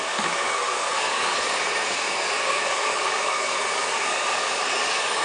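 Handheld hair dryer running steadily on wet hair, a constant rushing hiss with a steady hum, its high hiss growing brighter for a few seconds mid-way.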